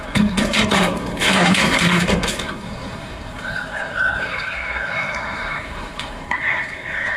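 Metal clanks and scrapes as a steel charcoal chimney starter is set down on a smoker's cast grill grate, a cluster of sharp knocks lasting about two seconds. A rooster then crows in the background with long held, wavering calls.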